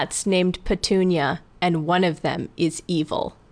Speech > Solo speech
A female saying a phrase
female, speech, voice